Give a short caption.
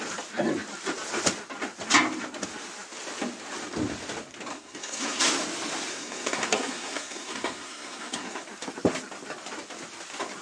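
Handling noises from woven rice sacks and wooden parts around an idle rice mill.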